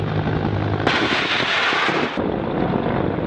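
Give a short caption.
Bursts of rapid automatic gunfire from a helicopter at night, over the steady drone of the helicopter's engine and rotor.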